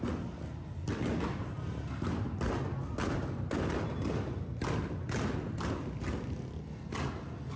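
A run of heavy, irregular thumps, roughly two a second, over the steady low rumble of many motorcycle and scooter engines.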